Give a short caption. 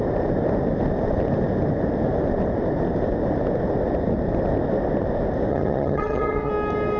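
Steady wind and road noise from a motorcycle riding in traffic on a wet road.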